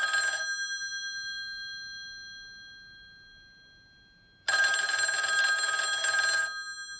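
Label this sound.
telephone bell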